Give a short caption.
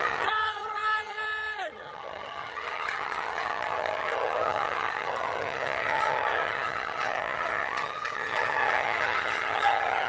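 Crowd of swim teammates yelling and cheering a swimmer on at poolside, many voices overlapping.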